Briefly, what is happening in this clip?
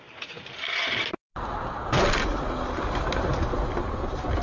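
Car dash-cam audio.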